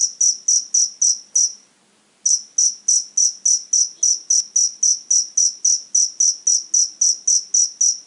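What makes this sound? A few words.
cricket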